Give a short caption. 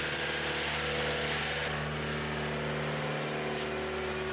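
John Deere skid steer's diesel engine running and revving as it works, scooping cob corn from the crib and carrying it up to the wagon.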